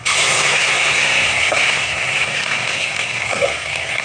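Hot oil sizzling in a steel wok as a fish-paste and egg omelette is turned over and drops back into the oil: the sizzle jumps up suddenly just after the start and carries on steadily, with a couple of faint clicks.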